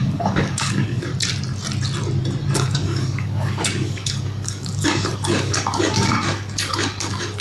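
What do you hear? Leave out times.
Close-up eating sounds: wet chewing and lip-smacking clicks while pakhala, rice soaked in water, is eaten by hand.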